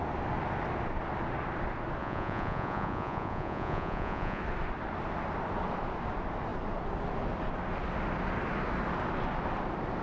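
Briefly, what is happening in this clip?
Airbus A380's four Engine Alliance GP7200 turbofans running at taxi power as the jet rolls slowly past.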